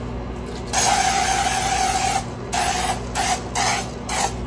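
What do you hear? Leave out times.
Silicone spatula stirring peanuts and sugar in a glass mixing bowl, with a few sharp knocks against the glass.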